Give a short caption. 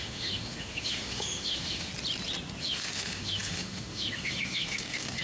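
Wild birds chirping and singing outdoors: dense short high chirps throughout.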